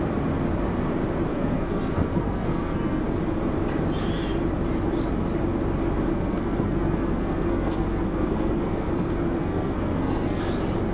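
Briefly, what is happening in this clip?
Interior noise of a 2001 Nova Bus RTS transit bus: its Detroit Diesel Series 50 four-cylinder diesel engine runs with a steady low drone, heard from inside the cabin.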